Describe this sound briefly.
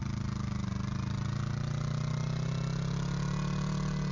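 Side-by-side UTV engine held at raised revs while hauling another side-by-side through deep snow on a tow line.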